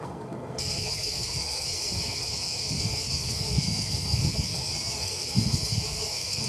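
A loud, steady, high-pitched insect drone with no break in it starts abruptly about half a second in and holds.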